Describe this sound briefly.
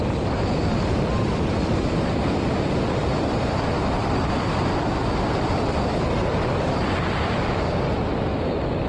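Wind rushing over the helmet-camera microphone, a loud steady roar, as a tandem parachute canopy swings through steep turns.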